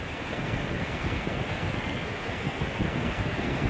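Shallow stream running over rocks, a steady rushing noise, with wind on the microphone.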